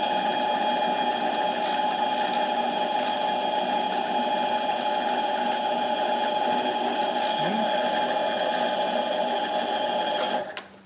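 Harbor Freight mini lathe running with a steady whine from its motor and gear train while turning a Briggs & Stratton camshaft journal. It shuts off about ten and a half seconds in, with a click.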